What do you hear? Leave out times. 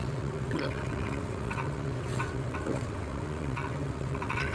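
A person drinking from a plastic water bottle, with scattered small clicks from handling it, over a steady low electrical hum.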